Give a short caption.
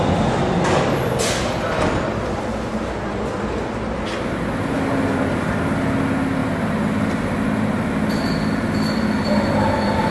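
Berlin U1 U-Bahn trains running through an elevated station with a steady rumble and hum.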